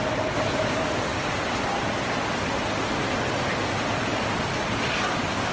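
Heavy rain falling steadily, a dense and even hiss of the downpour on the wet paving.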